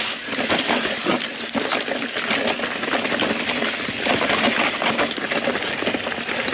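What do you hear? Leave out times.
Mountain bike clattering down a rocky trail: tyres rolling and scrabbling over loose rock, with a dense, irregular run of knocks and rattles from the bike on each hit.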